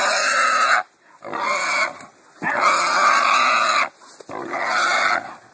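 A 120 lb hog sow squealing while the catch dogs hold her: four long, harsh squeals of about a second each, with short breaks between them.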